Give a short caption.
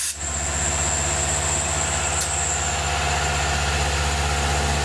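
Tormach PCNC 1100 CNC mill running, its spindle turning a small cutter that mills the bore of a 4140 steel part, with a steady low hum and a high whine.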